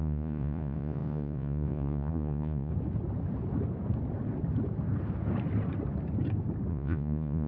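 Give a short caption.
Lava fountains at an erupting volcanic fissure giving a steady low rumbling roar.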